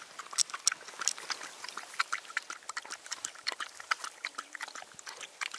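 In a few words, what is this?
dog lapping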